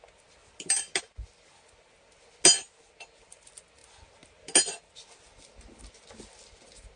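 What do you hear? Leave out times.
Kitchen handling sounds while making a Wellington.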